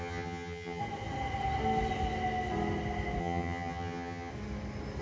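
Class 377 Electrostar electric multiple unit running past the platform: the traction motors whine, falling steadily in pitch, over a rumble of wheels on the rails.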